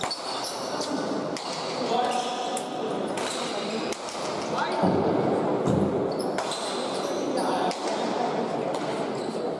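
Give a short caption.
Hard pelota ball repeatedly striking the walls and floor of an indoor court during a rally, each hit a sharp knock ringing in the hall, over continuous spectator chatter.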